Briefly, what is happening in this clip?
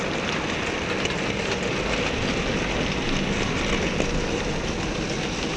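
Model train running, picked up by a small camera riding on one of its wagons: a steady rattling hiss with many small clicks from the wheels on the track.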